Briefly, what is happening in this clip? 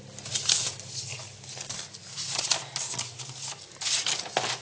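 Paper rustling and crinkling in scattered short bits, over a steady low hum.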